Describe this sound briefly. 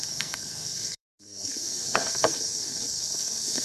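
Steady, high-pitched drone of an insect chorus.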